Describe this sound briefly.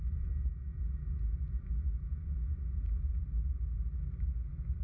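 Car driving on an unpaved dirt road: a steady, loud low rumble of engine and tyres.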